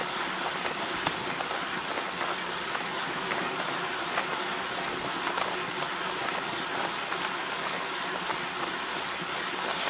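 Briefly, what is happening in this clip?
Steady, even road and wind noise of a moving vehicle on a ride, with a few sharp clicks scattered through it.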